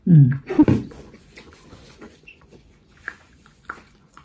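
A short wordless vocal sound in two quick parts near the start, from someone eating. Faint scattered clicks of eating follow.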